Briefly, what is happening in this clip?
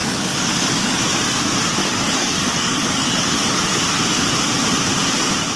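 Steady rush of a shallow, rocky river flowing fast over stones.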